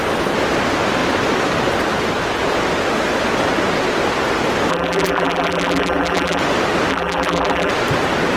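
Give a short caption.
Steady rushing noise of water, with a few faint crackles from a campfire.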